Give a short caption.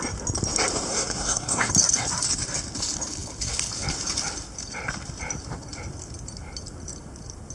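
A small dog scampering through dry fallen leaves, the leaves crunching and rustling in quick, uneven steps.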